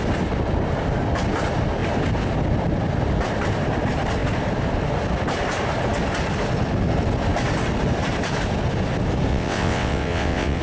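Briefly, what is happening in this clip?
Passenger train running along the line, heard from an open carriage window: a steady rumble and rush of wheels on rail, with frequent irregular clicks of the wheels over rail joints.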